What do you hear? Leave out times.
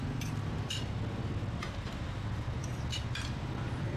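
Metal spoons and forks clinking on plates, about eight short clinks scattered over a loud, steady low rumble.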